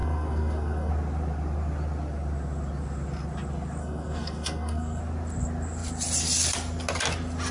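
An engine idling with a steady low hum, with a few sharp clicks near the end.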